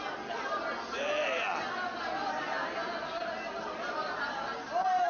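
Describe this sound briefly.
Many people praying aloud at once, their voices overlapping with no single voice leading.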